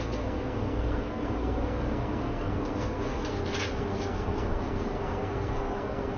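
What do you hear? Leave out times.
A large knife cutting through a roast porchetta's crisp crackling skin, in a few short, sharp scraping strokes, over a steady mechanical hum in the shop.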